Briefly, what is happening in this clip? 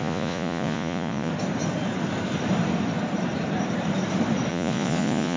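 CSX freight train rolling past at close range: a steady rumble of steel wheels on the rails, with a few brief high squeals from the wheels.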